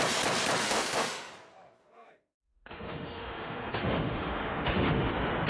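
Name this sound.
shotgun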